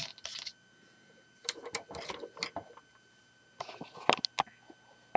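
Handling noise: light plastic clicks and rustles in three short clusters, then one sharp click near the end.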